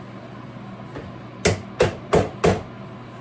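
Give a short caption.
Light taps on an 1873 Springfield Trapdoor rifle's metal parts to drive a loosened part free.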